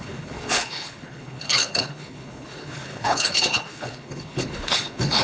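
Several metal clinks and rattles as a spanner is fitted to the ER32 collet nut of a BT30 tool holder held in a tightening fixture, and the nut is tightened down on a carbide end mill. Some of the clinks ring briefly.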